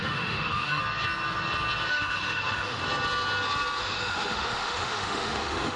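Twin-engined Airbus A320-family jet airliner running at high power on its takeoff roll as it passes close by. Several high fan whines slide slightly lower, and a broad rushing jet noise grows in the second half.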